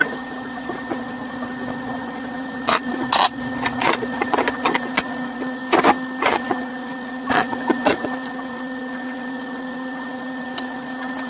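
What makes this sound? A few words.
angle grinder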